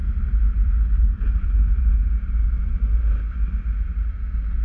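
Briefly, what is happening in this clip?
Honda Africa Twin CRF1000L's parallel-twin engine carrying the bike along a wet street, heard on board with road noise.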